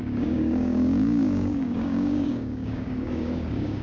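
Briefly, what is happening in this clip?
Yamaha Raptor 700R ATV's single-cylinder four-stroke engine running under way, its pitch rising and falling constantly as the throttle is worked.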